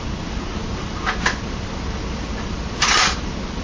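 Metal bolt of a KJW M700 gas bolt-action airsoft sniper rifle being worked by hand: two light clicks a little over a second in, then a louder sliding clack about three seconds in. The bolt runs loose and easy because it only draws the hammer back rather than compressing a spring.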